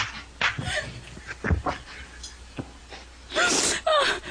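A woman laughing hard, at first in short breathless gasps with pauses between, breaking into voiced laughter about three and a half seconds in.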